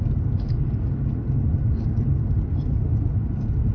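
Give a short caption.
Steady low rumble of a car driving along a paved road, tyre and engine noise heard from inside the cabin.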